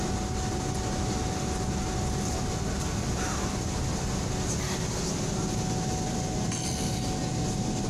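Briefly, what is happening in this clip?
Boeing 777 cabin noise in the climb after takeoff: the steady roar of its Rolls-Royce Trent 800 engines and rushing air, heard from inside the cabin, with a steady faint whine running through it.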